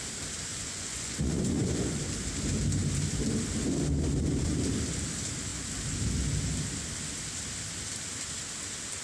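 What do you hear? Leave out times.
Rain falls steadily with an even hiss.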